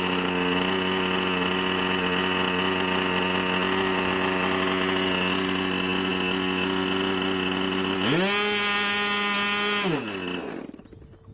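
RC Piper J-3 Cub model airplane's small engine idling steadily, then opened up sharply to full throttle about eight seconds in and held for about two seconds, before it is throttled back and cuts out about ten and a half seconds in.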